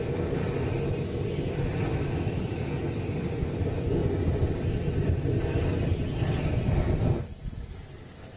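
A fire drawing hard inside a steel-pipe burn barrel set over a stump, making a steady low rumble that drops off suddenly near the end.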